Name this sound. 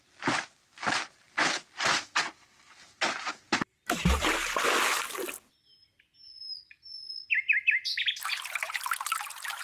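hoe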